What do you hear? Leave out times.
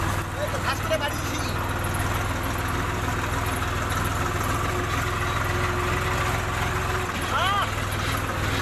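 Swaraj tractor's diesel engine running steadily with a constant low hum while it pulls a trailer loaded with straw.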